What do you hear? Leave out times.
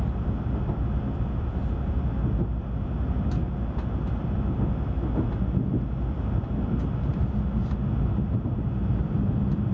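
Steady low rumble of an N700-7000-series Shinkansen train running, heard inside the passenger cabin.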